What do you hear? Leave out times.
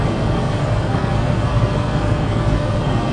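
HVAC air handler blower running, a steady rush of moving air with a low hum and a thin steady whine.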